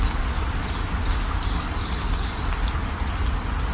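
A bird chirping repeatedly, short high chirps about once or twice a second, over a steady hiss and low rumble.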